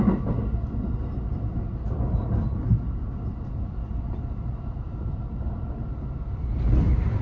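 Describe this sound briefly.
Running noise heard inside a moving electric train: a steady low rumble with wheels clattering over the rails.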